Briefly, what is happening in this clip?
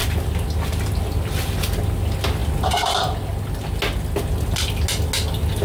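Clatter of metal kitchenware at a noodle stall: a wire strainer, ladles and bowls knocking against pot rims over a steady low hum.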